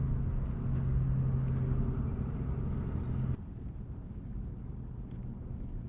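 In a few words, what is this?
engine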